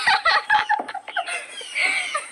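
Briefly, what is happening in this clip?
People laughing and squealing, with wavering high voices and no clear words.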